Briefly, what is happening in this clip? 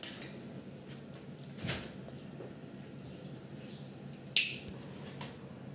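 Sharp clicks and clacks of small hard objects being handled and set down on a workbench.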